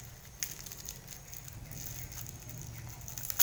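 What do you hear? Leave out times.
Plastic wrap and packing tape crinkling, crackling and tearing as they are picked and peeled off a seedling's plastic-wrapped root ball by hand, in irregular sharp crackles.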